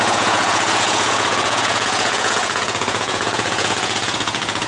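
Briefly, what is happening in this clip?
Stock Yamaha Ténéré 600's single-cylinder four-stroke engine pulling hard as the trail bike climbs a steep snowy track past the camera, its firing pulses loud and rapid.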